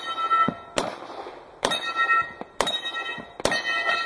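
Handgun shots, five of them about a second apart, each followed by the ringing clang of a steel plate being hit on a Texas star target.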